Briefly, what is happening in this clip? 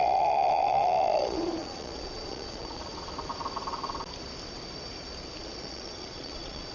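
Great potoo (Nyctibius grandis) calling.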